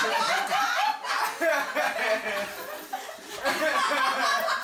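Several people laughing and chuckling, mixed with some voices. A run of short repeated laughs comes in the first second.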